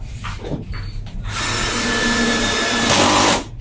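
A power tool runs for about two seconds, starting about one and a half seconds in. It grows louder for its last half second, then stops abruptly.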